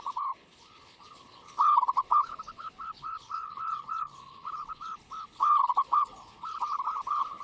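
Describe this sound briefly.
Zebra dove (perkutut, local strain) cooing in a big voice.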